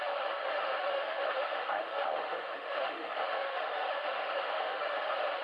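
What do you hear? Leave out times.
Radio loudspeaker playing a weak longwave AM broadcast around 175–177 kHz: a steady hiss of static.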